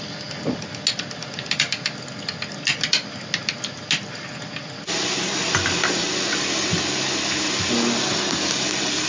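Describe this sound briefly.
A metal fork clinks against a ceramic bowl in a series of sharp ticks as a sauce is stirred.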